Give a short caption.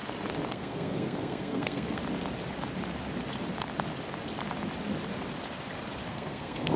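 Steady heavy rain, with close drops ticking on nearby surfaces.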